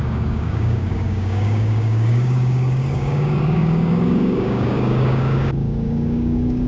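First-generation small-block Chevy V8 in a 1949 Chevy 3100 pickup accelerating hard under load. The engine note climbs steadily in pitch, then eases off and drops back near the end.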